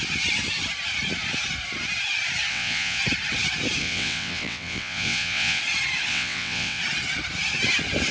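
A large flock of little corellas screeching together in a continuous, dense chorus, with low rumbling bumps underneath.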